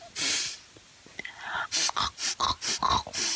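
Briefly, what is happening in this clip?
Short breathy puffs and snuffles through nose and mouth, with a few small mouth clicks, made as a sound for a baby to copy.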